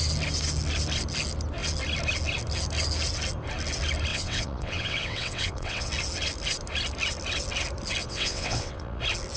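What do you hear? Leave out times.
Spinning fishing reel being cranked, a continuous rasping scrape flickering with quick irregular clicks, as a fish is reeled in.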